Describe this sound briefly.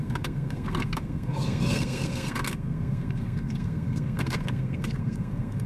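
A car running, heard from inside the cabin.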